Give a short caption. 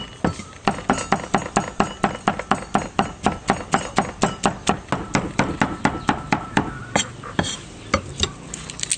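Metal tongs clinking and scraping against a wok while noodles are lifted and turned.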